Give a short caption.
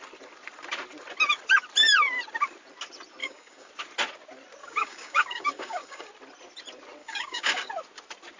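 A few short, high, wavering animal whimpers.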